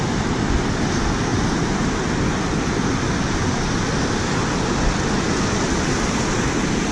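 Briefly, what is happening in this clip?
Pacific surf breaking and washing up a sand beach, a steady rushing, with wind buffeting the microphone.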